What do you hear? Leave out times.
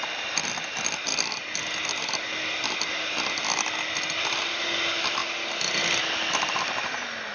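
Electric hand mixer running steadily, its beaters whipping egg whites into meringue in a glass bowl, with a motor whine and scattered clicks of the beaters against the glass.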